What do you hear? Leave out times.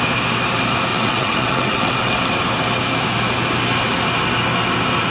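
Gas furnace running: a steady mechanical hum from the draft inducer motor and burners, a low drone with a faint high whine over it.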